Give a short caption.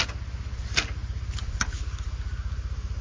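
Spinning reel being wound as a lure is retrieved.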